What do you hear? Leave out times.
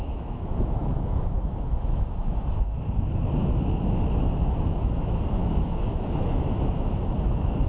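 Wind rushing over the microphone of a camera carried on a paraglider in flight: a loud, steady low rumble of airflow.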